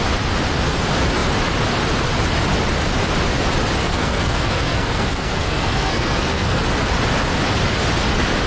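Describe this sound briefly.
Waterfall: a loud, steady rush of falling water with no pitch or rhythm.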